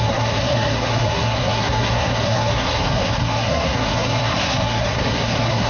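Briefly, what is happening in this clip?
A portable electric fan running with a steady hum made of several held tones.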